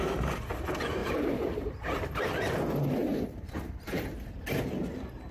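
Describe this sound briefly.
Traxxas X-Maxx electric RC monster truck driving on pavement: a rushing whir of its big tyres and drivetrain that swells as it comes close, broken by several sharp clacks and knocks as it bounces, wheelies and lands.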